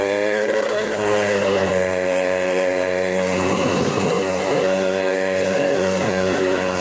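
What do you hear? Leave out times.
Vehicle engine under way.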